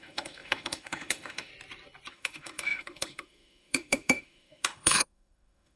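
Crockery and cutlery being handled: irregular clinks and knocks, with a few louder ones about four to five seconds in. They stop a little after five seconds.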